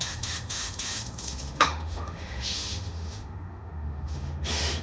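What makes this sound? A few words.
metal parts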